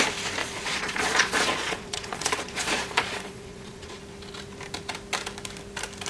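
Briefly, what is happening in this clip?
Large steel scissors cutting through a sheet of paper: runs of crisp snips and paper rustling with short pauses between them.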